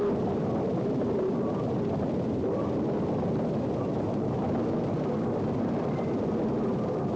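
Train of iron-ore wagons rolling past close by: a steady, even rumble of wheels on the rails.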